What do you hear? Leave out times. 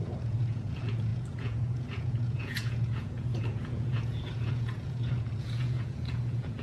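People biting and chewing crisp Asian pear slices.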